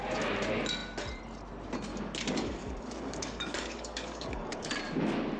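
Rusty scrap iron bars, pipes and rebar clanking and clinking against each other in a pickup truck bed as pieces are pulled out of the heap by hand, in a run of irregular metallic knocks.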